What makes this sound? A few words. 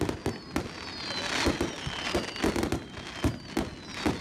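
fireworks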